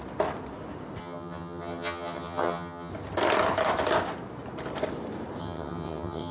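Small tabletop handling sounds: a few sharp clicks and taps, then a short flurry of clattering and rustling about three and a half seconds in, as dishes and ice cream are handled at a coffee table.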